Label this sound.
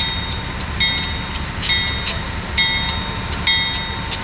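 train horn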